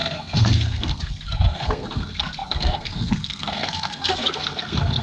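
Water lapping and sloshing against a boat's hull, with a few dull low knocks about a half and one and a half seconds in.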